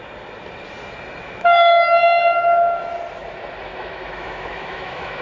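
Approaching electric passenger train sounding its horn once: a sudden, loud, high single-note blast lasting about a second and a half, starting about two seconds in. A steady rumble from the train closing in runs underneath.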